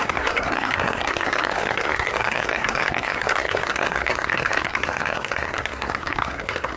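Crowd applauding, with many separate claps and a few voices calling out faintly; the clapping thins out near the end.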